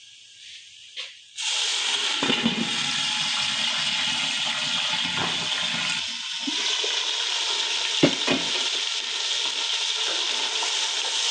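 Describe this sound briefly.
A cup of water hitting a pot of hot oil and dark-browned fried onions.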